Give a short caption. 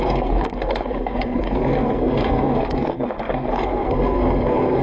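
Mountain bike rolling over rough dirt singletrack: a steady rumble and rattle of the bike and its handlebar-mounted camera, with wind on the microphone. The noise drops out briefly a few times.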